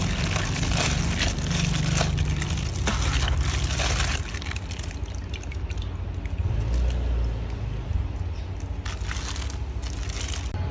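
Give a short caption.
Salmon belly strips being washed by hand in a plastic basin of water: irregular sloshing and splashing, with the crinkle of a disposable plastic glove.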